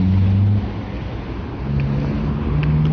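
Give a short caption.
A road vehicle's engine running as a low, steady drone.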